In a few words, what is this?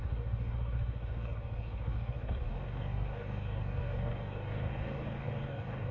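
ATV engine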